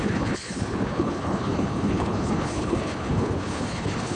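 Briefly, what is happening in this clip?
Freight train of tank cars rolling past close by: steady wheel-on-rail noise, with a thin wheel squeal that fades in and out several times.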